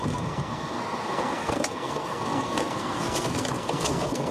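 An off-road vehicle driving over a rough track: steady engine and running noise with scattered knocks and rattles.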